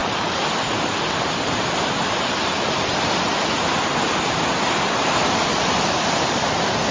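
Muddy flash-flood water rushing in a torrent, a steady loud rush without let-up.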